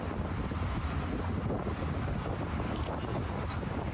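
Strong gusty wind buffeting the microphone of a moving bicycle rider: a loud, steady rushing noise, heaviest at the low end.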